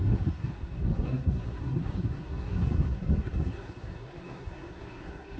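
Diesel genset switcher locomotive rolling past close by: its engines and wheels make a heavy low rumble that eases off about three and a half seconds in as it moves on. A steady tone sounds throughout.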